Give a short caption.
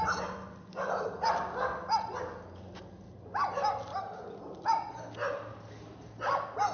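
Dog barking over and over, in short barks that come in irregular runs.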